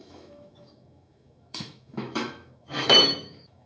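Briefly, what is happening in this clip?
Steel parts clanking against the metal lathe as they are handled, with the lathe not running.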